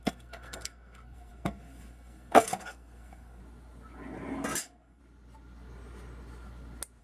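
Metal handling noise as the thin aluminium side cover comes off a Tektronix oscilloscope plug-in module. There are scattered small clicks and a sharp metallic snap about a third of the way in. A swelling scrape builds from about three and a half seconds in and stops abruptly, and one more click comes near the end.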